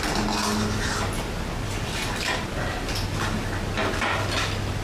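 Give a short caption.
Scattered metallic clicks and rattles of a bicycle's front wheel hub and quick-release skewer being worked into the fork dropouts.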